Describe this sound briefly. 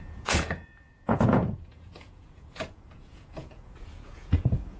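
Irregular knocks, clicks and short metallic clinks of hand work on a motorcycle rear wheel during a tyre change: the tyre, a bar clamp and tools knocking against the alloy rim.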